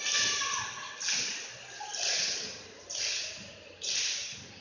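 A group of voices shouting a rhythmic chant, about one shout a second, with low thumps under it.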